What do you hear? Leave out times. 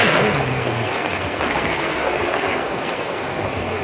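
Shallow rocky stream running steadily, with a few louder splashes as a person wades in it and works the water with his hands.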